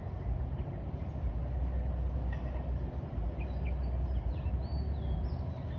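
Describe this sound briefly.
Birds chirping and calling in short rising and falling notes over a steady low rumble of distant city traffic.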